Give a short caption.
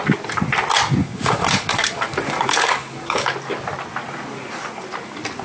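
A dog eating dry food from a plastic slow-feeder bowl with grass-like spikes.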